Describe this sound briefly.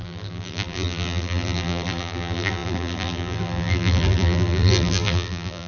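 Low hum of a van's engine with scattered small clicks and creaks.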